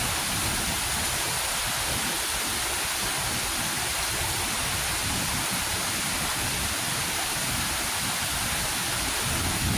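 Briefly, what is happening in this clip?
Heavy rain falling steadily.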